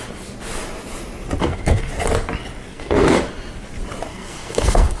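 Cardboard scraping and rubbing as a snug-fitting inner box is worked loose inside its outer cardboard box, in several short scrapes, the loudest about three seconds in.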